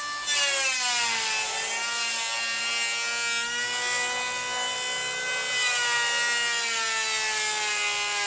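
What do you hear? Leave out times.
Electric hand planer running as it shaves down a wooden plank: a high motor whine whose pitch sags and recovers as the blades bite into the wood.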